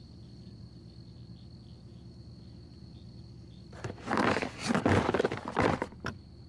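Crickets trill steadily in a high chorus. About three and a half seconds in, loud scraping and rustling handling noise for about two seconds as a cardboard box is picked up.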